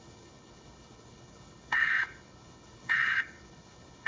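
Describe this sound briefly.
Emergency Alert System data tones.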